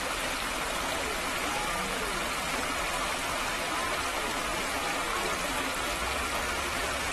Soundscapes > Nature
A recording of water flowing through a stream at Wolseley Nature reserve.
flowing, field, birds, nature, wildlife, reserve, ambience, recordings, water, stream